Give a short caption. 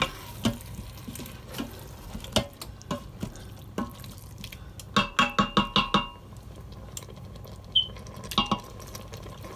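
A wooden spoon stirs a chunky, wet curry in a stainless steel pressure-cooker pot, with occasional knocks against the pot.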